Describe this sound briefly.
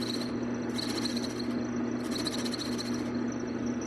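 Wood lathe running with a steady motor hum while a hand-held turning tool cuts a spinning wooden spindle, the shaving sound starting and stopping as the tool touches and leaves the wood.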